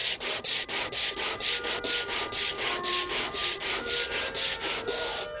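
Quick back-and-forth sanding strokes, about five a second, as a small wooden wedge for an organ reed pipe is rubbed down on abrasive paper to make it sit deeper. The strokes stop near the end as soft, sustained organ notes come in.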